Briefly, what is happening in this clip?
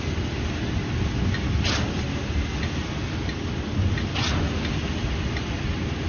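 Concrete pump on a foundation pour.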